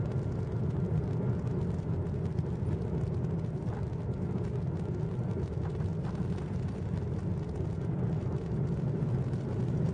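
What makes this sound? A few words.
airliner cabin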